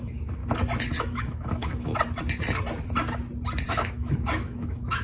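Six-week-old pug puppy gnawing on a plastic edge: irregular clicks and scrapes of small teeth on plastic, with a few sharper ticks.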